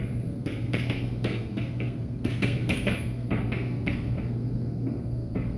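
Chalk tapping and scratching on a blackboard while words are written by hand: an irregular run of short clicks and scrapes, over a steady low hum.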